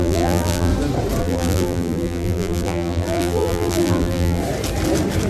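A plastic 7x7x7 speedcube being turned rapidly by hand: a quick, irregular run of clicks and rattles from the layers snapping into place, over a low background murmur.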